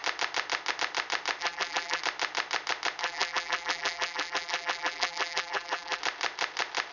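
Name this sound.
clicks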